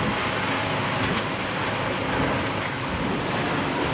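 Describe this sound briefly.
Steady factory machinery noise: a constant hiss with scattered clacks and knocks.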